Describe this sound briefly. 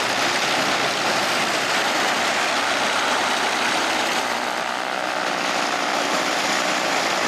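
A group of light single-engine propeller airplanes running their piston engines together, a loud steady drone of engines and propellers.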